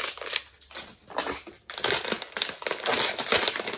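Crinkling and tearing of a printed plastic blind bag being handled and torn open by hand, a dense run of crackles that gets busier about halfway through.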